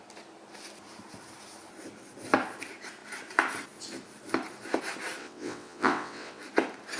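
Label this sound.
knife chopping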